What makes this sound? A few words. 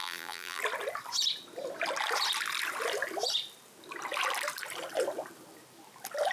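water splashing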